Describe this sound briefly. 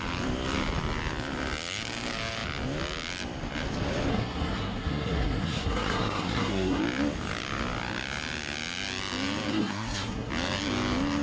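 Motocross dirt bike engine heard from the rider's helmet camera, its pitch repeatedly rising and falling as the throttle is opened and shut through the turns and straights, with other bikes close by. Rushes of wind noise over the helmet come and go.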